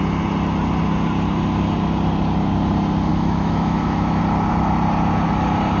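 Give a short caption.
Small engine running steadily at a constant speed, the sound of a portable engine-driven pump, with a steady whine above its low hum.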